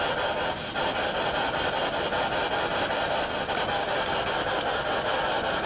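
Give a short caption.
A ghost-hunting spirit box, a radio sweeping rapidly through stations, giving a steady hiss of static.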